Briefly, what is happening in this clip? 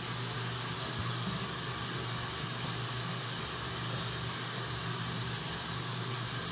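Bathroom sink tap running steadily into the basin.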